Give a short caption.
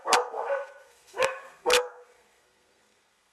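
Puppies barking in play.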